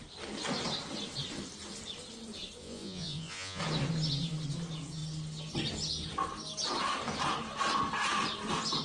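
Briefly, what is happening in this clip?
Dry plaster powder being scooped and rustled by hand from a sack into metal basins: scattered soft scrapes, rustles and clicks.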